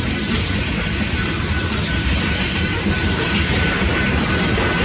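Covered hopper cars of a freight grain train rolling past, a dense, steady rumble of wheels on rail with a faint thin high tone over it.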